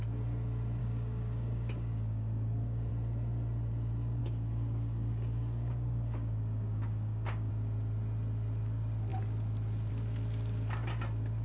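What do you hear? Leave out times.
Caterpillar 305 mini excavator's diesel engine running steadily as the arm works, with scattered knocks and rattles from the steel rake teeth dragging through soil and brush.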